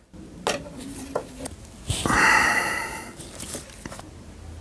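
Rubber hose being worked onto a metal tube by hand: a few light clicks and taps of the fittings, and about two seconds in a harsher rubbing, squeaky sound lasting about a second as the hose slides on.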